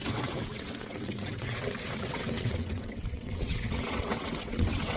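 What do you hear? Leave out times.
A hose spraying a jet of water into an empty plastic feed tub, rinsing out spent-grain residue.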